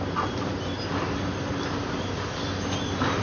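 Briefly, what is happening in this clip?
Heavy diesel demolition machinery running steadily while an excavator tears down a brick building, with crashes and clanks of falling brick and metal debris.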